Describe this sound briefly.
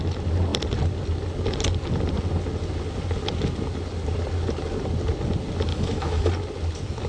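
Wind buffeting an action camera's microphone over the rumble and rattle of a mountain bike riding fast on a dirt forest trail.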